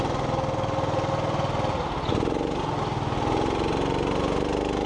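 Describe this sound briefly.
Go-kart engine heard from the driver's seat, running hard and rising and falling in pitch as the kart accelerates out of corners and lifts into them, with a few brief high squeals.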